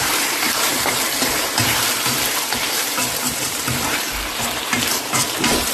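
Diced chicken breast sizzling in hot oil in a nonstick wok as it is stir-fried with chopsticks. A few light clicks of the chopsticks against the pan come through the sizzle.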